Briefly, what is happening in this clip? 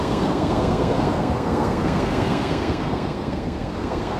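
Ocean surf breaking and washing over a rocky shore, a steady rushing noise, with wind buffeting the microphone.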